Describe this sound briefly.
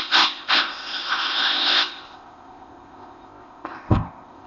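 Metal parts handled at a stopped lathe.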